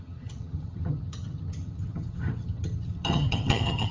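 Knife and fork on a dinner plate, clinking and scraping as food is cut, with a few sharp clicks scattered through.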